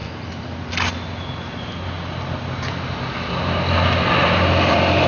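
Road traffic on a nearby city street, swelling as a vehicle draws near from about three and a half seconds in. There is a short sharp click about half a second in.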